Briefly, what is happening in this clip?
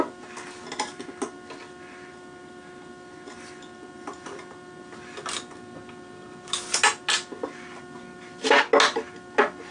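Wooden boards knocked and set down on a plywood workbench: scattered knocks and clicks.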